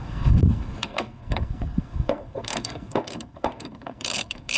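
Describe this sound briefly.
Hand ratchet clicking as it backs out a 13 mm fan-shroud bolt. The clicks come in scattered strokes.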